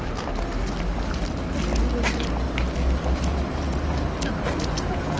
Alt Madlitz, Deutschland - Seerundweg
sitting at the lake's shore